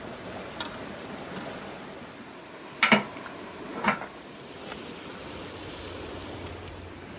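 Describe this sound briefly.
Stream rushing steadily.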